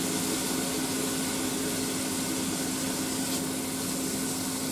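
Sliced pork frying in a pan on an induction hob, a quiet steady sizzling hiss over a low steady hum.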